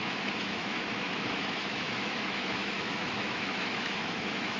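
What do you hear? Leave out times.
HO scale model freight train, led by a Life-Like Proto 1000 Southern Pacific NW-2 switcher, running around the track. It makes a steady rolling hiss of small metal wheels on the rails, with a faint even hum underneath.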